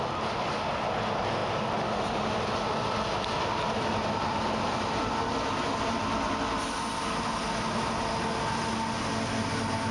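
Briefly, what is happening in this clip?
Freight train crossing a steel girder bridge overhead, loud and continuous.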